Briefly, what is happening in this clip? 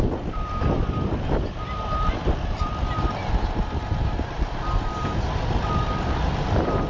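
Caterpillar D8T crawler dozer's diesel engine running close by.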